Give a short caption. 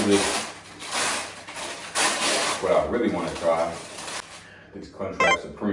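A man talking in short spells while a paper food wrapper rustles and crinkles as he opens it.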